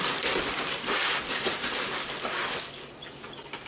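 Rustling of packaging with a few light knocks as a sewing machine servo motor and its parts are packed back into their box, dying down about three seconds in.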